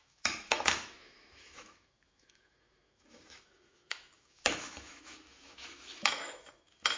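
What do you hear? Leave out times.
Aluminium trekking-pole tubes handled on a wooden workbench: a run of knocks and metallic clinks, some ringing briefly, with short scraping stretches between them.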